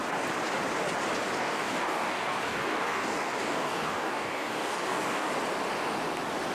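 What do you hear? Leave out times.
Ocean surf washing onto a sandy beach.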